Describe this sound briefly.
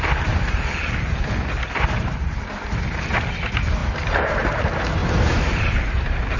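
Mountain bike tyres skidding and sliding on a dry, dusty dirt trail.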